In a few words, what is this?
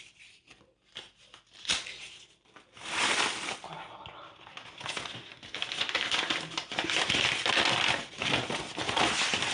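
paper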